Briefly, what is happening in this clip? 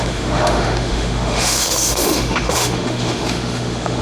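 A person eating pork cutlet with a fork: chewing and breathing.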